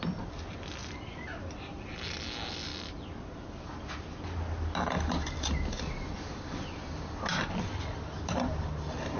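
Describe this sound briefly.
Rusty steel parts of a manual chain hoist clinking and knocking as its gear and brake end is taken apart by hand.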